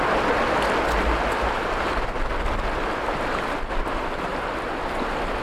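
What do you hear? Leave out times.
Kali Gandaki river rushing in a steady loud hiss, with wind buffeting the microphone in a low rumble.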